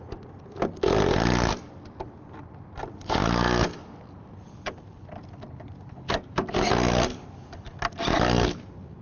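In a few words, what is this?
impact driver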